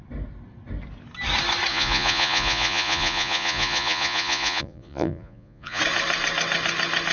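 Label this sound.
grease gun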